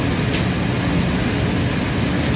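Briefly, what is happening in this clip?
Commuter train coach running along the line, heard from inside the car.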